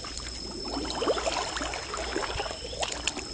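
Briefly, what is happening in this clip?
Water splashing and trickling, uneven and irregular, as a gill net is worked along in a muddy canal.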